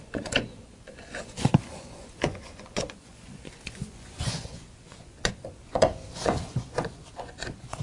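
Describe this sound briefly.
Phillips screwdriver backing out the screws that hold a refrigerator's base grille, with faint, irregular light clicks and scrapes of the tool, screws and hands on the metal and plastic.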